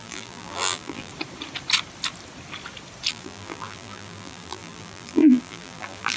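Instant ramen noodles being slurped and chewed close to the microphone: short, wet, scattered slurps and mouth sounds. About five seconds in there is a brief low voiced sound, the loudest moment.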